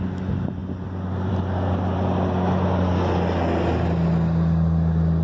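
A motor vehicle's engine hums steadily, with a swell of road noise about halfway through. The engine note drops a little in pitch soon after, as a vehicle does when it passes.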